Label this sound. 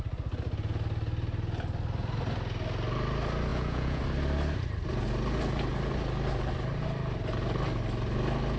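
motorcycle engine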